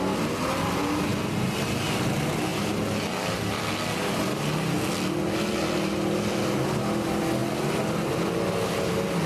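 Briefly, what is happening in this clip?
Several demolition derby cars' engines running and revving together, pitch rising and falling as the cars drive and ram each other, with occasional brief knocks of collisions.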